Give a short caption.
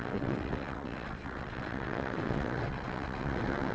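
Airflow rushing over the microphone of a camera riding on a radio-controlled model airplane in flight, a steady roar of wind that swells and dips.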